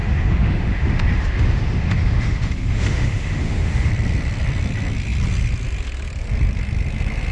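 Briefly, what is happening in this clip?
Haibike XDURO ALLMTN 2.0 electric mountain bike being ridden over a dirt trail: heavy wind buffeting on a frame-mounted microphone and rolling tyre noise, with a faint steady high whine.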